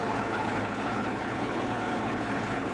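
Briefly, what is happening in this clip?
Massey Ferguson 385 tractor's four-cylinder diesel engine running steadily under ploughing load at about 1600 rpm, with a steady whine over the engine note.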